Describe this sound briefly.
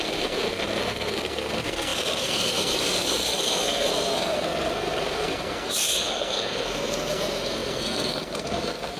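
Go-kart engines running, rising and falling in pitch as the karts accelerate out of corners and lift into them, with tyre squeal in places.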